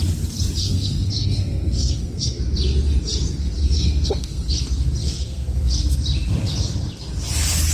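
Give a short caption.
Small birds chirping in many quick, short calls, over a steady low rumble of outdoor noise.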